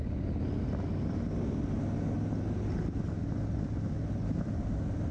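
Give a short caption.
Motorcycle cruising at steady road speed, its engine drone mixed with heavy low wind rumble on the camera microphone.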